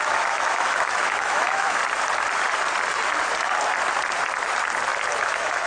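Audience applauding, with dense, steady clapping and a few faint voices calling out; the applause starts to fade near the end.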